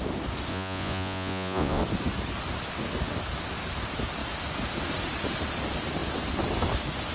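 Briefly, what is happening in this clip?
Wind buffeting the microphone over rough, breaking surf, rising and falling in gusts with short rushes of breaking water.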